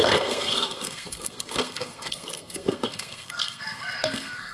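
Shredded vegetables and carrot scraped off a tray and sliding into a steel bowl, then tossed with a wooden spatula that knocks against the bowl, sharpest about four seconds in. An animal calls in the background near the end.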